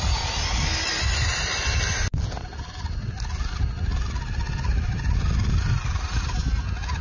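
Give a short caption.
Axial SCX24 micro crawler's small electric motor and gears whining, rising and falling in pitch, with its tyres scraping over rock. Wind rumbles on the microphone throughout, and the sound breaks off abruptly a few times.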